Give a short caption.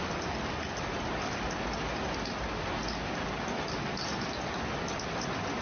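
Breadcrumb-coated mango pies deep-frying in hot oil in a wok: a steady, dense sizzle and crackle.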